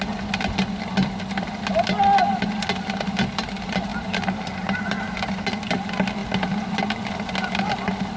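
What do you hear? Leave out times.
Rain tapping irregularly, dozens of small sharp ticks close to the microphone, over a steady low hum.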